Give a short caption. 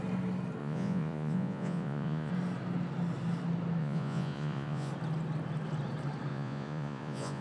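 A motorboat engine droning steadily.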